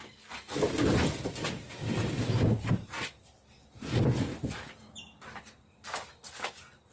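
Knocks, thumps and scraping of a freestanding cabinet being gripped and shifted across a paved floor, the loudest thump about four seconds in, followed by smaller clicks and knocks.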